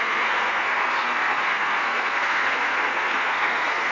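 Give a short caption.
Concert hall audience applauding loudly and steadily.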